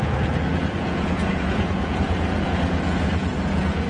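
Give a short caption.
Diesel freight locomotive's horn sounding three blasts, each a chord of several notes.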